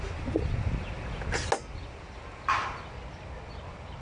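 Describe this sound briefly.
Handling noise from a hand-held phone microphone.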